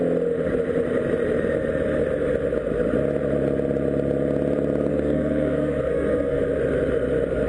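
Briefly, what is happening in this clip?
Kawasaki Ninja ZX-10R SE's inline-four engine heard from the bike, running at a steady pitch while cruising.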